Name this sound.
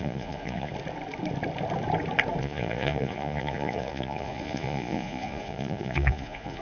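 scuba bubbles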